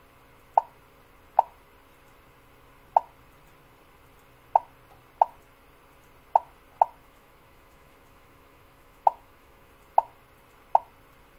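Eleven short, high beeps at irregular intervals, roughly a second apart, as the FaroArm portable coordinate measuring arm registers each probe point taken with its green button.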